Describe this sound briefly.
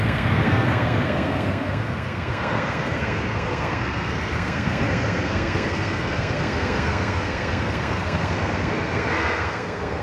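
Jet aircraft engines passing overhead.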